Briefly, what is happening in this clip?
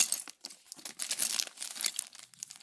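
Clear plastic polybag of Lego pieces crinkling and crackling as it is handled and pulled open.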